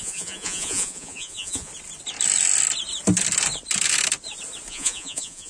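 Young chicks peeping steadily, a stream of short, falling cheeps. Two loud rustles break in around the middle, with a knock at the start of the second.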